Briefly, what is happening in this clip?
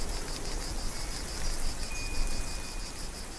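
Small birds calling in short, high rapid trills and chirps several times, over a steady outdoor hiss.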